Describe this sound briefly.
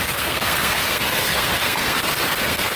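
Steady rain falling on forest leaves and undergrowth, a dense even hiss with single drops ticking on nearby leaves.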